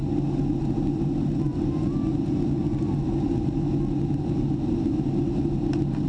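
Jet airliner cabin noise in flight: a steady, heavy low drone of engines and airflow, with a faint constant hum above it. A few sharp clicks near the end.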